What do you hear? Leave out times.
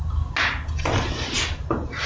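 Cut wooden blocks knocking and clattering as they are handled and set down on a workbench.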